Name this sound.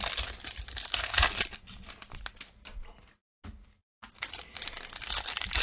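card pack wrapper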